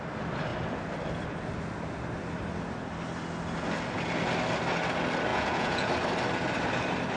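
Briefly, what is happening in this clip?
Blackpool double-deck electric tram No. 707 running along street track, its wheels rumbling and clattering over the rails.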